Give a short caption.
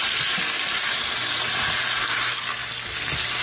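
Raw chicken pieces sizzling in hot oil with garlic and ginger in a stainless steel pan, freshly added and being stirred with a spatula, with a few faint knocks of the spatula against the pan.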